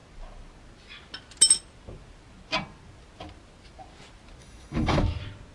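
Metal tools and suspension parts clinking and knocking during hand work at a car's front hub: a few sharp metallic clinks, one ringing briefly, then a louder clattering knock near the end.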